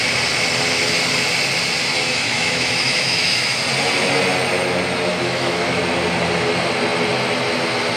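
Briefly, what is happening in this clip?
Twin-turboprop ATR airliner taxiing on the apron, its engines and propellers running loud and steady with a faint droning hum.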